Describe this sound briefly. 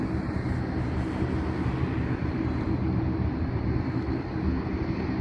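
Airliner's jet engines running as it rolls along the runway, a steady low rumble that holds throughout.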